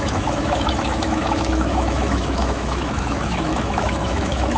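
Water running on a Desert Fox gold spiral wheel: a steady splash and trickle as the spray bar washes over the spiral and water pours off the rim, with small scattered ticks. A faint steady low hum sits underneath.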